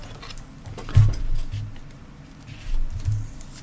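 Hands handling trading cards on a table: a few short dull thumps with faint light taps and clicks between them.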